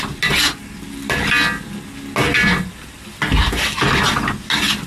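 Spatula scraping and stirring thick chilli sambal around a metal wok, in strokes about once a second, some with a brief squeak of metal, over a low sizzle of frying.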